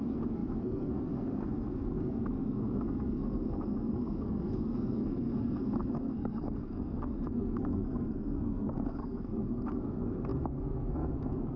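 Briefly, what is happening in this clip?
Steady rush of wind on the camera's microphone and tyre noise while cycling, with scattered small knocks from bumps in the path.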